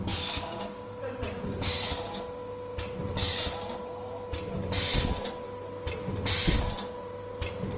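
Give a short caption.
Automatic plastic-zipper gapping and stripping machine running, with a steady hum throughout.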